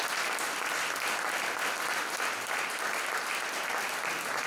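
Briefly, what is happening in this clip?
Audience applauding.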